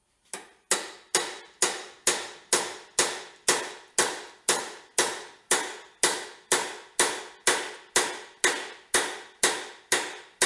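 Steady hammer blows, metal on metal, about two a second, each ringing briefly, as a rust-seized fork tube is worked loose from a 1972 Honda CT70's triple tree.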